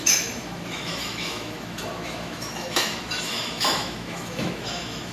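Metal spoons and chopsticks clinking against stone pots and dishes during a meal, with several sharp clinks spread through over a low steady background.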